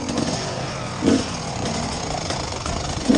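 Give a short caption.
Dirt bike engine revving up and down over and over as the bike is ridden slowly along a rough, muddy trail, heard close up from the rider's own bike.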